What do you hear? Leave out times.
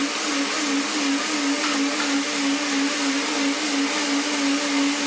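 Countertop jug blender running at full speed on a smoothie of arugula, blueberries, avocado, lemon and dates.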